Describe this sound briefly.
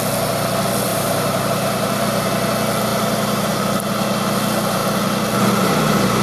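The 9 HP Briggs & Stratton Vanguard single-cylinder engine of a BCS 830 walk-behind tractor running steadily, driving a 26-inch Berta flail mower through lawn grass.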